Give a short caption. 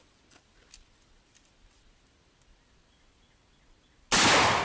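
Romanian Draco AK-pattern pistol in 7.62x39 firing. First a few sharp cracks.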